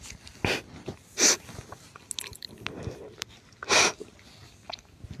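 A man sniffing as he cries: three short, sharp sniffs about a half, one and a half and three and a half seconds in, with soft breathing and faint clicks between.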